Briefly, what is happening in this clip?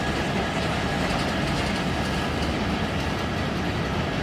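Freight train of enclosed car-carrier wagons rolling past: a steady rumble and clatter of wheels on the rails.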